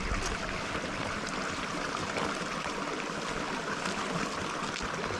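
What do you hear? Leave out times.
Steady rush of flowing stream water, with a few faint clicks and knocks scattered through it.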